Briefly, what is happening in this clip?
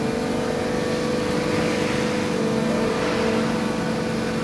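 Van Dorn Demag 600-ton injection moulding machine running: a steady hum with several held tones that drop in and out as the machine cycles.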